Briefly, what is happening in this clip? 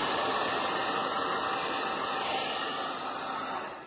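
Wazor 1875-watt hairdryer on cool air and high fan, blowing a steady rushing hiss.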